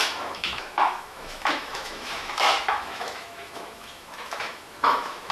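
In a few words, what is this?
plastic bottle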